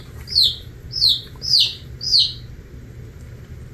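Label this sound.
chick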